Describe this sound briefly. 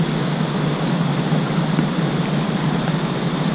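Insects chirring in a steady high-pitched drone over a faint low hum, with a few small faint clicks.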